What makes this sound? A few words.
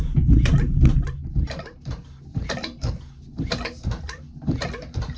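wrench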